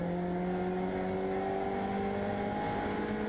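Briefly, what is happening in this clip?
BMW Compact race car engine heard from inside the stripped, caged cockpit, pulling hard through the gears. The revs climb steadily in each gear and drop sharply at the gear changes.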